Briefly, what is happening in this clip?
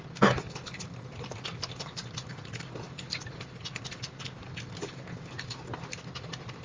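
A person eating: frequent small clicks and taps of chewing over a low steady hum.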